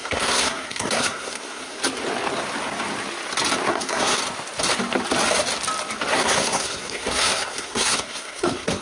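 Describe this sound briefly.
Shovelfuls of stream gravel tipped onto a steel classifier screen atop a sluice box, stones clattering on the metal again and again, over a steady rush of water from the hose.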